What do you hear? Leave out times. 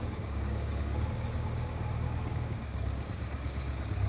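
Diesel engine of a JCB 3DX backhoe loader running steadily under shifting load while it digs and loads mud, its low rumble rising and easing.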